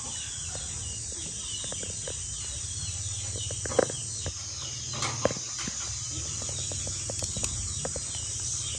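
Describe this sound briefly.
Outdoor rural ambience: birds chirping and calling again and again over a steady high-pitched drone and a low rumble.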